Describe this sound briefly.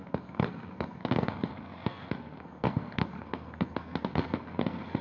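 Aerial fireworks.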